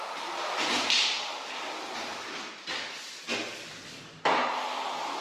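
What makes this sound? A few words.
plastering trowel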